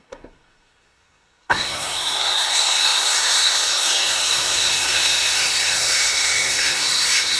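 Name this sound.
circular saw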